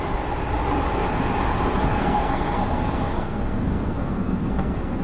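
A vehicle passing by: a broad rushing noise that swells and then fades about four seconds in, with a steady whine that stops a little before it.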